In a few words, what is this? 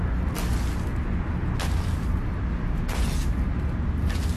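cat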